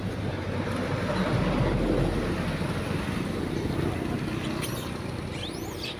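Road traffic passing: the engine and tyre noise of a vehicle on the road swells over the first couple of seconds and then slowly fades away.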